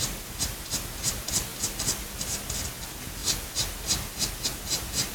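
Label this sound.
paintbrush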